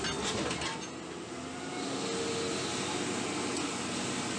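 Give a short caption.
New Holland W130 wheel loader's diesel engine running steadily as the machine drives, heard from inside the cab, with a whine that shifts in pitch.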